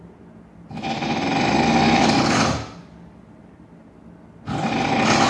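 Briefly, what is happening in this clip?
A sleeping man snoring loudly.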